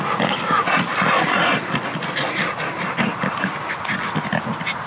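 Boxer dog panting, louder through the first two seconds and then softer.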